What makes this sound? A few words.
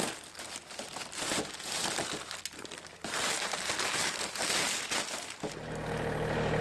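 plastic wrap, tractor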